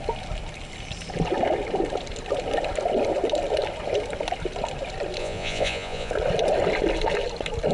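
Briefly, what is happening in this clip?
Muffled underwater sound of water moving around a submerged camera: an irregular, swelling sloshing and gurgling with many small scattered clicks.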